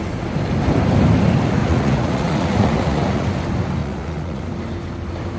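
Ocean waves washing against a rocky shore, with wind on the microphone; one wave swells up about half a second in and dies away over the next few seconds.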